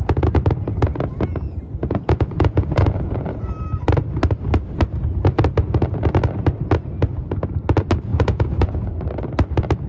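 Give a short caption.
Fireworks display at full barrage: many sharp cracks and bangs in quick succession over a deep booming rumble.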